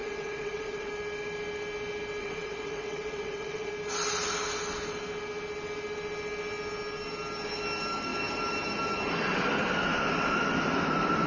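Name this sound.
train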